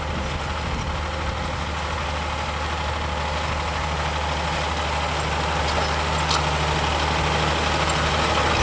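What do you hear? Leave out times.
John Deere 6150R tractor engine working steadily under load while pulling a reversible plough.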